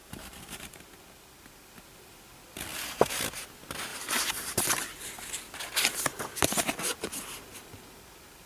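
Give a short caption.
Paper rustling and crinkling as a folded instruction leaflet is handled and turned, in two bouts.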